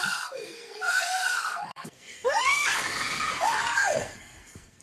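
A person screaming: short yells at first, then two long, high shrieks that rise and fall in pitch, about two and three and a half seconds in.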